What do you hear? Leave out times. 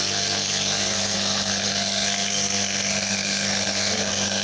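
A steady machine hum, low and unchanging, with a constant high hiss over it.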